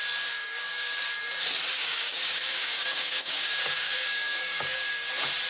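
Shark Lift-Away Professional steam pocket mop (S3901), used as a handheld steamer, spraying steam: a steady hiss that comes in about one and a half seconds in, over a faint steady whine from the unit.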